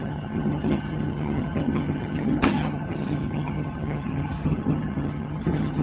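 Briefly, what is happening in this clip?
Diesel locomotives rumbling past at close range, with wheels rattling over the rail.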